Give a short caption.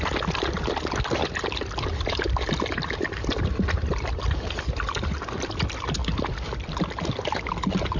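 Several Pyredane (Great Pyrenees × Great Dane) puppies lapping water from a tub: a continuous, irregular wet clatter of many tongues slapping and splashing the water.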